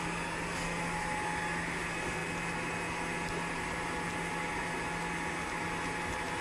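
A steady low electrical hum under constant hiss, with no notes sounding.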